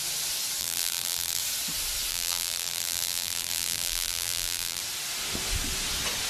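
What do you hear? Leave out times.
Marinated prawns sizzling in hot coconut oil in a frying pan: a steady frying hiss.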